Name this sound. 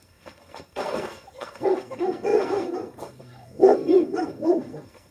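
dog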